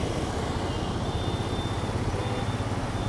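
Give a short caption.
Riding a motorcycle in slow, dense city traffic.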